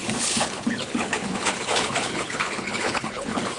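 Japanese quails making faint, soft low calls, with a brief rustle about half a second in.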